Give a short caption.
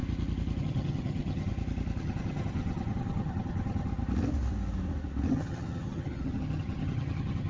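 Triumph Bonneville Speedmaster's 1200 cc parallel-twin engine idling steadily.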